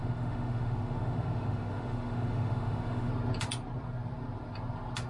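Trigger-operated soldering gun humming steadily as it heats a VHF antenna plug, with a few sharp clicks in the last two and a half seconds.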